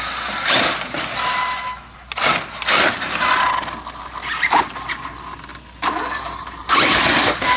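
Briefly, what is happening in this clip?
Traxxas X-Maxx RC monster truck's brushless motor (a 4985 1650kv on a Hobbywing Max 6 ESC) whining, rising and falling in pitch as the throttle comes on and off, with several short loud bursts of tire noise on concrete.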